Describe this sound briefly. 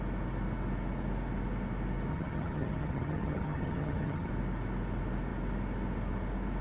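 Steady low drone and road noise inside a Mercedes-Benz truck cab as the truck drives.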